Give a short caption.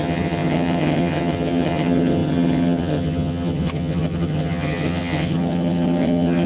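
Off-road dirt bike engine ridden hard, heard close from the rider's own bike: the revs rise and fall continuously with the throttle.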